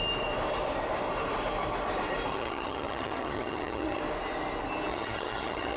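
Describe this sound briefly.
Intermodal freight train of container and trailer cars rolling past at speed: a steady rumble with the rhythmic clickety-clack of wheels over rail joints.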